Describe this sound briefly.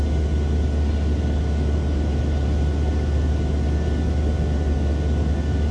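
Boeing 737-700 cabin noise in flight, heard from a window seat over the wing: its CFM56-7B turbofans and the airflow make a loud, steady low drone with faint steady whining tones above it.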